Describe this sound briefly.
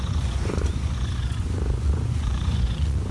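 A tortoiseshell cat purring steadily while being stroked.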